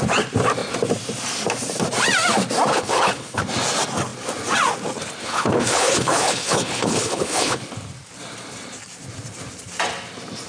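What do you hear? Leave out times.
Microfibre cloth rubbing over a plastic car door trim panel in irregular wiping strokes.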